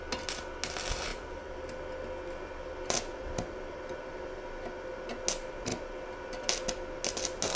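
Stick-welding arc from a NANYA mini inverter welder with a 2.5 mm electrode being struck against thin-wall steel box section: scattered sharp crackles and pops as the rod touches and sparks, then a denser burst of arc crackling near the end.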